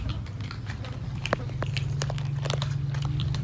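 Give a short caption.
Many cats crunching dry kibble together, a dense patter of small crunches and clicks from many mouths, over a steady low hum.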